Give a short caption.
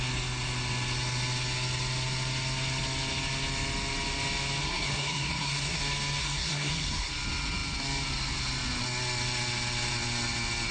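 Racing kart engine heard from on board, running hard through a race, its pitch rising and falling as the kart accelerates and slows for corners.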